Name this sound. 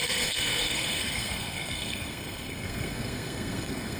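RC truck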